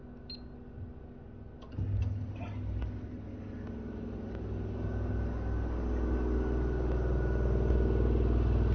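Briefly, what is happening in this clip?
Miele front-loading washing machine running, its drum turning with a steady mechanical hum and a thin high whine.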